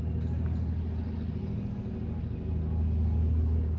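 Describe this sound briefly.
Twin piston engines and propellers of a Britten-Norman Islander running.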